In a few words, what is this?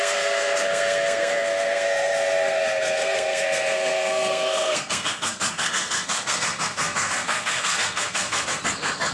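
steam locomotive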